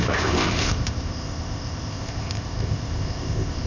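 A vehicle engine idling with a few sharp metal clanks as a riding lawnmower is pushed back into place on a flat trailer deck. About a second in the engine sound drops away, leaving a quieter stretch with a faint steady high tone and an occasional click.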